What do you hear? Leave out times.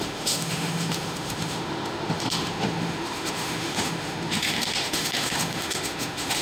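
Polymer Vietnamese banknotes crinkling and crackling as they are picked up off a bamboo mat and gathered into a stack.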